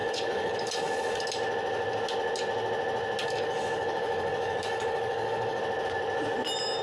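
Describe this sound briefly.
Irregular light metallic taps and clicks of hand tools on metal.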